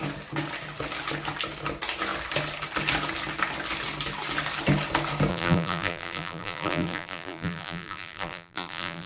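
Wire whisk stirring thick sweetened ricotta cream in a stainless steel bowl: a continuous scraping stir made of many quick small strokes, pausing briefly near the end.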